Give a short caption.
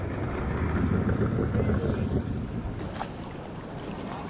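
Shallow seawater sloshing and splashing right at the microphone, with irregular small splashes throughout.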